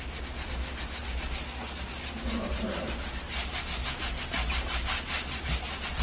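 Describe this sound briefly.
Stiff paintbrush bristles scrubbing paint onto a wooden plank.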